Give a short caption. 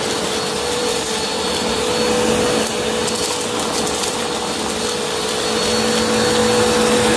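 Bissell upright vacuum cleaner running steadily with a high motor whine while sucking up shredded paper and corn kernels from carpet.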